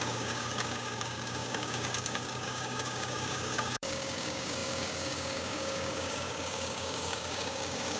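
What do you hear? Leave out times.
John Deere tractor engine running steadily under load while its rear-mounted flail mulcher shreds olive pruning debris.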